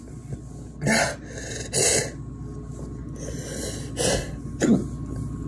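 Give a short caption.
A person coughing and breathing hard in short, noisy bursts, the reaction to a burning mouth from a dab of very hot Mad Dog hot sauce.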